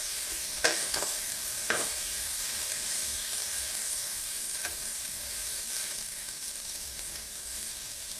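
Drumstick pieces and onions sizzling as they fry in a metal kadhai, with a steady hiss, while a metal spatula turns them, knocking and scraping against the pan a few times in the first half and once more around the middle.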